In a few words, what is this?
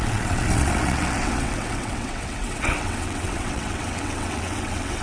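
tractor engine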